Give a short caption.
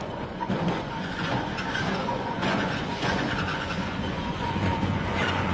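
Street traffic with trams running.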